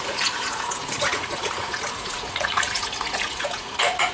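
Apple juice pouring in a steady stream from a bottle into the pot of a Ninja cooking system, with a couple of knocks about four seconds in.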